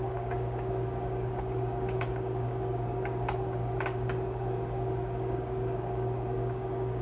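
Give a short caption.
A few light, sharp metal clicks, scattered and irregular, as a hand tool works on the engine of a chainsaw. They sit over a steady electrical hum.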